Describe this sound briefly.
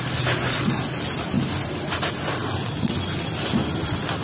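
Hands squeezing and crumbling a wet, gritty block in a plastic basin of muddy water: a steady wet squelching and sloshing with irregular sharp crackles as pieces break off and fall in.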